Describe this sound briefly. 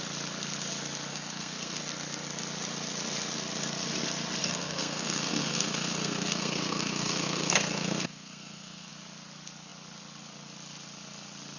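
Old walk-behind rotary lawn mower's small engine running steadily while cutting grass. It grows louder as the mower comes closer.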